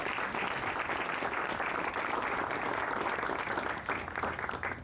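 Audience applauding: many hands clapping in a dense, even patter that thins to scattered single claps near the end.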